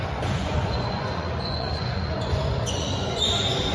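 Volleyballs thudding as they are hit and bounce on a gym floor, with players' voices faintly in the background. The loudest thud comes near the end.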